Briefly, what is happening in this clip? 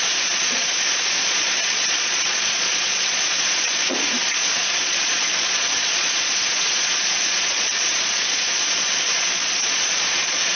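Cubes of chicken frying in oil in a skillet, a steady sizzle.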